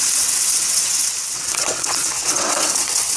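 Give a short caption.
Diced bacon sizzling in a small ceramic-coated frying pan over a gas canister stove.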